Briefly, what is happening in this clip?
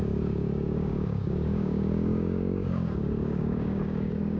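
Yamaha MT-15's 155 cc single-cylinder engine through an Akrapovic full-system exhaust, heard from on board while riding. The engine note climbs and drops back again and again as the bike accelerates and eases off.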